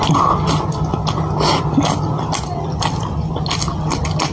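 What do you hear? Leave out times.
Close-miked chewing of curry-soaked rice and fish eaten by hand: irregular wet mouth clicks and smacks.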